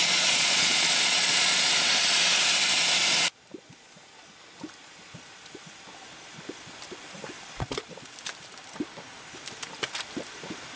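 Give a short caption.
Steam vent (fumarole) in a crust of dried clay hissing loudly and steadily with a jet-like rush.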